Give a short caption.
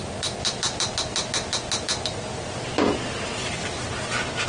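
Small plastic glitter jar shaken and tapped over a paper card to sprinkle glitter.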